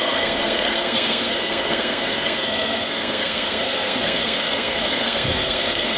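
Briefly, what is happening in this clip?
Maunsell S15 class 4-6-0 steam locomotive standing with steam hissing steadily.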